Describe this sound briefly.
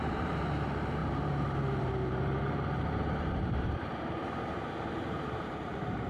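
Kubota M6040SU tractor's four-cylinder diesel engine running under load as it pulls a rotary tiller through wet paddy mud, its pitch slowly wavering up and down.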